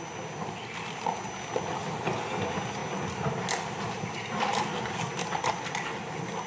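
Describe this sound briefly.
Scattered knocks and clicks, such as papers and microphones being handled and people shifting about, over the low murmur of a large legislative chamber.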